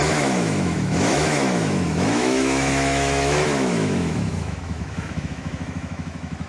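Rebuilt single-cylinder Honda CRF150 engine, bored and stroked up to about 230 cc and still on its stock exhaust, revved in three quick blips. It is then held at higher revs for a second or so and drops back to a lumpy idle about four and a half seconds in.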